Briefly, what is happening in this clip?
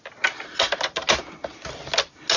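Paper trimmer in use, cutting a sliver off a piece of cardstock: a run of sharp clicks and knocks.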